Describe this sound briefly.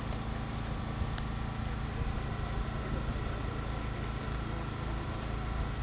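An engine running steadily at idle.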